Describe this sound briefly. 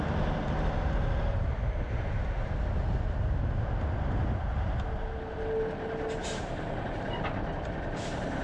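Cummins diesel engine of a 1984 Freightliner cab-over truck pulling the truck down the road, with road noise, heard from a camera mounted outside on the cab.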